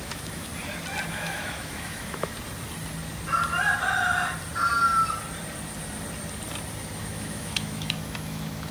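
A bird calls in the background about three and a half seconds in: one pitched call in two parts lasting under two seconds, over a steady low hum. There are a few faint clicks near the end.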